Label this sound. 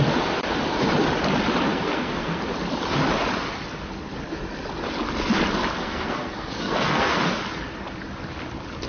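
waves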